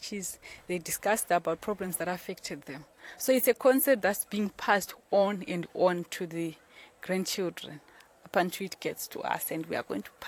Office of Basilwizi Trust, Binga, Zimbabwe - Abbigal tells about BaTonga women...
We are sitting with Abbigal Muleya outside Basilwizi Trust’s Office in Binga, some voices from people working inside, and a herd of cows passing… the midday breeze is a pleasant cooling, unfortunately though it occasionally catches the mic…
Abbigal describes for listeners the spirit of unity and the concept of team-working among the BaTonga women she is working with, be it in pursuing traditional women’s craft like basket-weaving, or recently in an all-women fishery project. Abbigal is one of the founder members of ZUBO Trust, an organization aiming to enable women to realize, enhance and maximize their social, economic and political potential as citizens of Zimbabwe.